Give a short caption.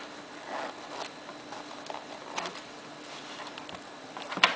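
Handling noise from a Belomo Chaika-II camera and its leather case on a wooden desk: scattered small clicks, rubbing and light knocks as the case is opened and the camera is taken out and turned in the hands.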